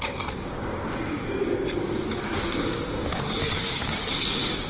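A few scattered short, sharp knocks and taps over a steady noisy din, spaced irregularly about a second or more apart.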